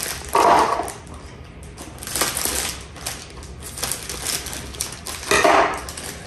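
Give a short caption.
Clear cellophane gift bag crinkling and rustling as it is handled and opened, with a few louder crackles.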